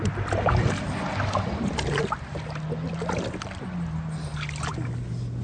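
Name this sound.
water splashing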